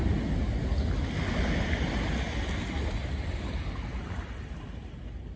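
Small waves washing onto a shingle beach, with wind rumbling on the microphone; the sound fades away over the last few seconds.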